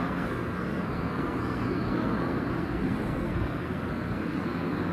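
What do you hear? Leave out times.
Steady outdoor background noise with a few faint, high bird chirps now and then.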